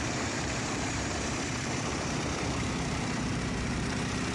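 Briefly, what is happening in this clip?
Boeing Stearman biplane's radial engine and propeller running steadily in flight, heard from the open cockpit with wind rush.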